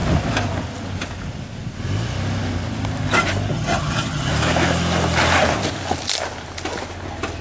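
Toyota LandCruiser 80 series engine running steadily at low revs as it crawls up a rock step, with a few sharp scrapes and knocks on the rock from about two and a half seconds in.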